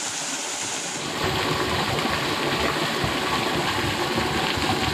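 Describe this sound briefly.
A waterfall and creek rushing steadily.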